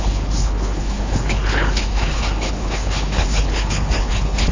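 Felt-tip marker scribbling on paper in short, quick repeated strokes, about two or three a second.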